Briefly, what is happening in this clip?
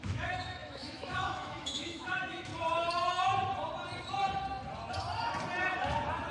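A basketball being dribbled and bounced on a wooden sports-hall floor during play, echoing in the large hall, amid players' and spectators' voices and calls.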